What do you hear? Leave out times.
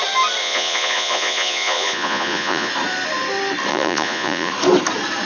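MakerBot Replicator 5th Generation 3D printer's stepper motors running: a busy string of short whirring tones jumping in pitch as the print head moves.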